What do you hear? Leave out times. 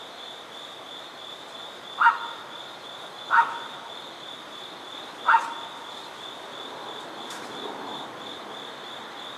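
Crickets trilling steadily at a high pitch, with a dog barking over it.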